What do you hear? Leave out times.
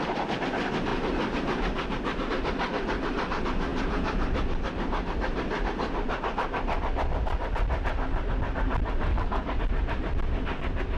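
Continuous loud running noise of a passenger carriage hauled by two steam locomotives, NSWGR 3016 and 3642: wheels clattering on the rails mixed with the engines working hard up the steep grade.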